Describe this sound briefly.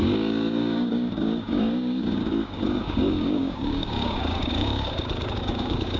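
2018 Husqvarna TX300 two-stroke dirt bike engine under riding, revving up and dropping back over and over as the throttle is worked.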